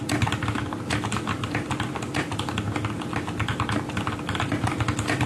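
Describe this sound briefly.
Continuous fast typing on a Vortexseries VX64 Lite mechanical keyboard with lubed Gateron Black linear switches, GSA-profile keycaps and a foam-lined plastic case: a dense, unbroken stream of keystroke clacks. A faint steady hum sits underneath.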